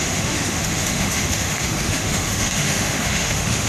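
Several garages burning fiercely: a steady rushing hiss of the fire, dotted with frequent crackles and pops.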